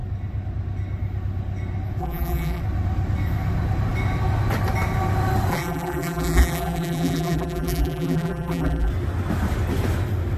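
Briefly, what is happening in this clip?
Diesel-hauled Norfolk Southern freight train approaching.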